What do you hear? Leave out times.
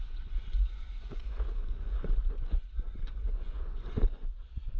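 Wind buffeting the microphone with a steady low rumble over choppy sea water washing and lapping around a stand-up paddleboard.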